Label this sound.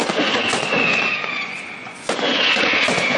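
fireworks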